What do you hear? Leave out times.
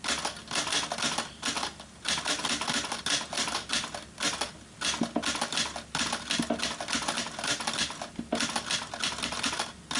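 Manual typewriter keys clacking in quick, irregular runs with short pauses between them.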